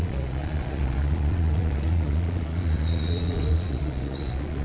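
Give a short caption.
Steady low rumble of vehicle engines and street traffic.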